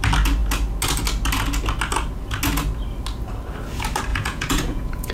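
Typing on a computer keyboard: quiet, irregular key clicks, several a second, thinning out in the middle and picking up again near the end.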